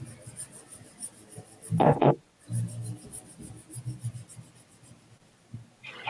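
Small slips of paper rustling and crinkling as one is drawn by hand and unrolled, with two short louder crackles about one and a half seconds in.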